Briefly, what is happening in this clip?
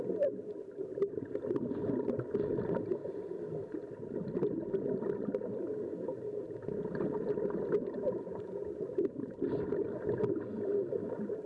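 Muffled underwater sound through a camera housing: scuba divers' exhaled air bubbles from their regulators bubbling and rumbling continuously, with a faint steady hum underneath.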